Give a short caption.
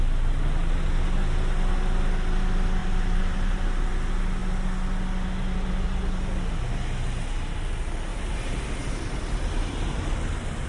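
Motor vehicle engine running close by.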